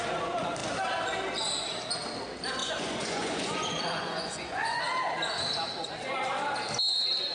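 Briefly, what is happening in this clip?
Basketball dribbling on a hard indoor court, mixed with players and spectators calling and shouting, all echoing in a large hall.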